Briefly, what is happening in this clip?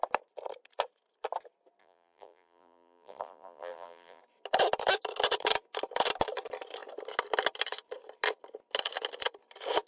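Clattering, clicking and scraping of tools and plastic drain fittings being handled while a garbage disposal and P-trap are installed, in short bursts with pauses.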